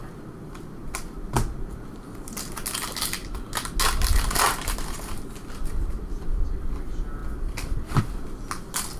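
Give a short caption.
A stack of 2014 Upper Deck SP Authentic golf trading cards being flipped through in the hands, each card slid from the front to the back: irregular rustling of card stock with sharp clicks.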